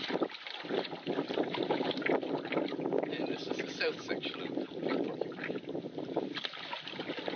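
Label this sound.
wind and water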